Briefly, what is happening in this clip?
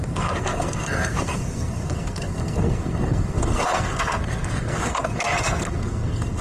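Metal camping cook pot clattering as it is handled and set down on a small spirit burner, with a few sharp knocks.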